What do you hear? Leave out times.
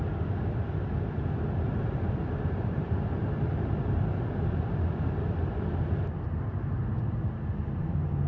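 Steady road noise of a car driving, tyres and engine heard from inside the cabin.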